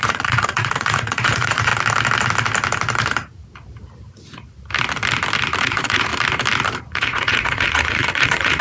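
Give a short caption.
Typing on a Sugar65 aluminium-case mechanical keyboard fitted with Durock linear switches: a dense, steady run of key clacks.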